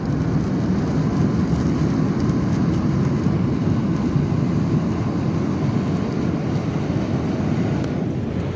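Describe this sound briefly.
Jet airliner cabin noise heard over the wing on final approach: a steady low rumble with a faint steady tone.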